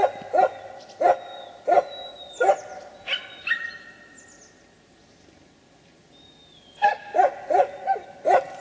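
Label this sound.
animal call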